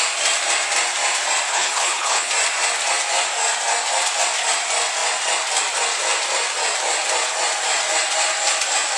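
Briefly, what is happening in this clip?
Lionel LionChief Plus O gauge Mikado steam locomotive pulling freight cars around the track, with the steady rolling noise of the model train's wheels on the rails.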